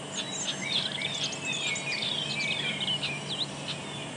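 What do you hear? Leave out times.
Small birds chirping.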